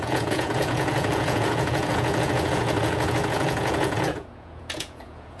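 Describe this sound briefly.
Electric sewing machine running a zigzag stitch through paper cardstock.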